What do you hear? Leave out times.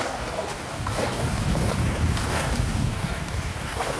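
Wind buffeting the microphone aboard a moving boat, over the rush of the boat through water.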